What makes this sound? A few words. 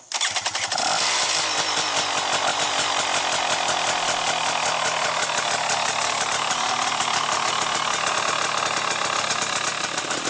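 dirt bike engine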